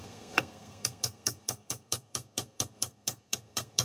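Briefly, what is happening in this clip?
Hammer blows on a steel tab clamped upright in a bench vise, bending it over.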